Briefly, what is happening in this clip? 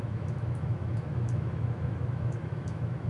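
Steady low engine hum.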